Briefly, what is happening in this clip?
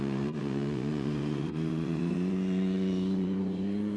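Steady rushing road noise.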